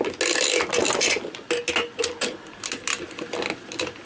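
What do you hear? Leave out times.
Ratchet wrench loosening the cylinder studs on a Minarelli AM6 moped engine, clicking in several bursts of quick ratcheting strokes.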